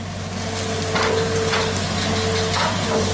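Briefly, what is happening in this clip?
Hydraulic excavator digging: its diesel engine runs steadily under a hydraulic whine that comes and goes, while the bucket gives several short crunches and knocks as it scrapes and drops soil.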